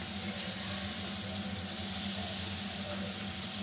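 Beef pieces frying in hot oil in a karahi: a steady sizzle, with a low hum underneath.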